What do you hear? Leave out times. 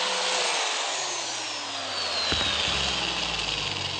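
Angle grinder with a sanding disc running against a wooden carving.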